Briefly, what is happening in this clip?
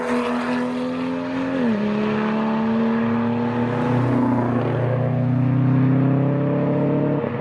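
Tuned BMW M2's turbocharged straight-six, breathing through a titanium Akrapovic exhaust, accelerating hard past.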